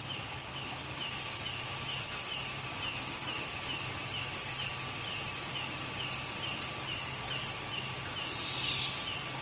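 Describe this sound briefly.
Night insect chorus: a steady high-pitched buzz of insects.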